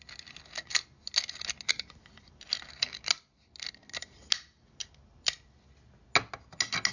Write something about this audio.
Sound effects > Objects / House appliances
Talking Teeth Novelty Toy 2
Novelty Talking Teeth. Sometimes known as "Laughing Teeth". The ubiquitous wind-up chattering novelty toy. This is the sound of the teeth being wound up and then set down on a wooden desktop to yammer away.
mechanism, wind-up